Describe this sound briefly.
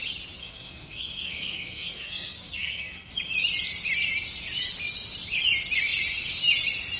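A dense chorus of small woodland birds chirping and trilling.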